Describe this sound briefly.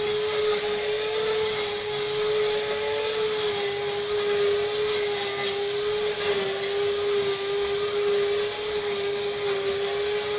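Electric angle grinder spinning a brush-cutter blade as an improvised lawn mower, running with a steady high whine as it cuts thick, long grass. The pitch sags slightly now and then as the blade takes the load.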